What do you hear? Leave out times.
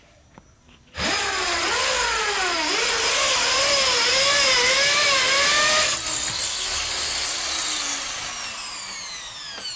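Electric drill boring into a wall.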